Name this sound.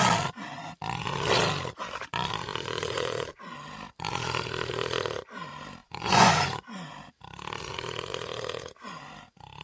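jaguar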